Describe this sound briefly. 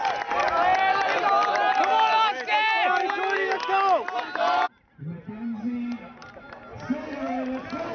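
Trackside spectators yelling and cheering runners on.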